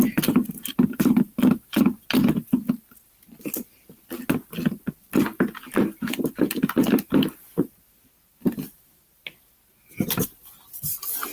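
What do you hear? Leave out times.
Sticky homemade slime squelching and clicking as it is kneaded by hand in a plastic bowl.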